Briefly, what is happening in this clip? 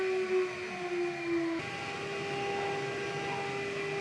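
High-speed milling spindle of a PAX6050V2 CNC milling machine cutting plastic with a small end mill: a loud, steady high whine with overtones over the hiss of cutting.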